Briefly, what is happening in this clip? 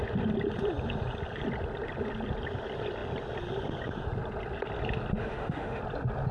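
Muffled underwater noise from scuba divers breathing through regulators: irregular gurgling bursts of exhaled bubbles over a steady rumble.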